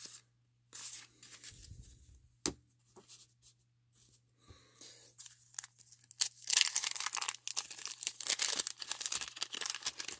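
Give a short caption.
Stack of 1987 Fleer baseball cards handled and flicked through, the card stock rasping and snapping as cards slide off one another.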